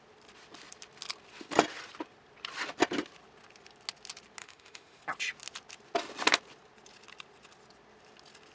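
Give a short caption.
Foil candy wrappers crinkling and rustling as ribbon-wrapped chocolate squares are handled, with several short, sharp snips of scissors trimming the ribbon ends.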